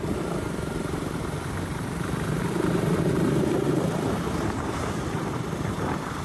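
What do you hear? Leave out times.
Motorcycle engine running while riding along a road, with heavy wind rush on the microphone over a steady low engine hum.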